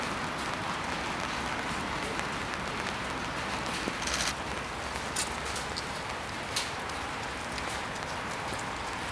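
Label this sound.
rain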